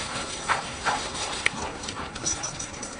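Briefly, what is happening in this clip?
Dogs playing.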